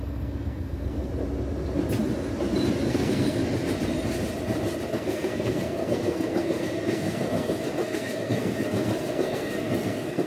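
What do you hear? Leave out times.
Amtrak diesel-hauled passenger train approaching with a rumble that grows steadily louder.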